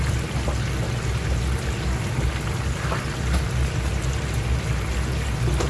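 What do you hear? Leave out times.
Soy-based sauce boiling hard in a frying pan around rolled pork belly as it reduces: a steady bubbling sizzle with an occasional small pop, over a low hum.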